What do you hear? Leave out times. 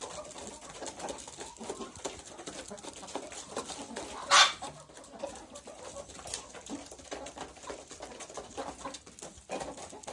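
A flock of domestic chickens, hens and roosters, clucking steadily.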